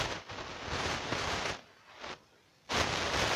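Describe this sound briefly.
Rustling and scraping on the phone's microphone as it is handled and moved.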